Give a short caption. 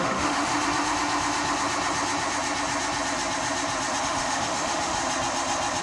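Nissan RB25 inline-six in an S14 running at a steady high idle around its first start after a cylinder-head rebuild.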